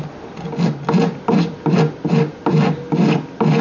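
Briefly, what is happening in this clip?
Shaped hand scraper blade scraping old finish off a wooden molding, a rasping sound in many short strokes that come in quick runs with brief pauses.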